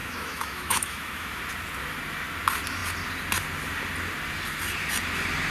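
A few short, sharp clicks and taps from vegetables being cut on a bladed floor stand and the pieces handled. Under them is a steady background hiss that grows louder near the end.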